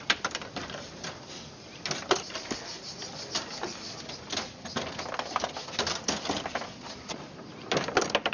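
Foosball table in play: irregular sharp clacks and knocks of the ball and spinning rods striking the table, with a quicker flurry of hits near the end.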